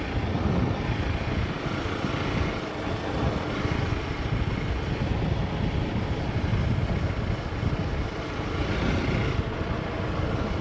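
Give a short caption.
Hero XPulse 200 4V's single-cylinder engine running steadily while the motorcycle cruises, mixed with wind rushing over the microphone.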